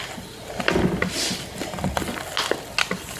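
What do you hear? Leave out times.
Homemade slime being kneaded by hand on a tabletop, a little fresh glue being worked in: faint, scattered sticky clicks and squishes.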